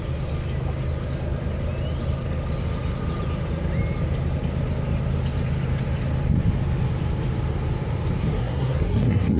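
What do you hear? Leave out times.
Low, steady rumble of an approaching freight train's diesel locomotives still out of sight.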